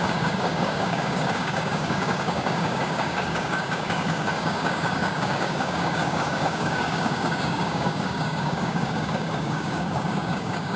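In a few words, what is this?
freight train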